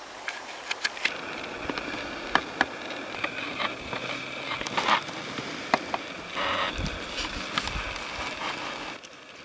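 Dry grass and brush rustling and crackling under people's movement, with many scattered sharp snaps. The noise drops away abruptly near the end.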